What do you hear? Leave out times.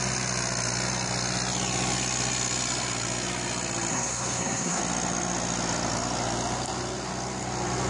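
Kubota farm tractor's diesel engine running steadily under load while it pulls a disc plough through dry soil.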